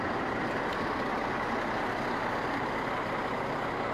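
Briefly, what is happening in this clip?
Diesel railcars running in a station: a Stadler Regio-Shuttle RS1 diesel multiple unit's engine running and building up as it pulls away.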